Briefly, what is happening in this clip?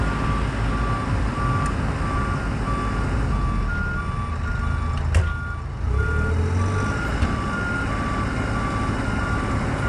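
Compact excavator's diesel engine running while digging, with two backup alarms beeping steadily at slightly different pitches.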